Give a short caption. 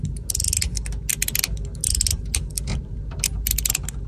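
42cosmo Lightning fidget slider clicking as its metal block is slid up and down, the spring-loaded balls inside snapping over a sawtooth ridge. The clicks come in quick, irregular runs.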